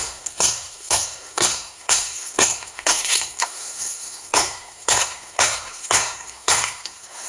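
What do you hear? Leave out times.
Carbon V steel Cold Steel Trailmaster knife chopping into the trunk of a dead quaking aspen.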